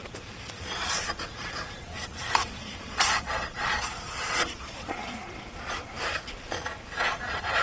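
Hand debarking tool scraping bark off a robinia log: a series of short, rasping strokes at an uneven pace.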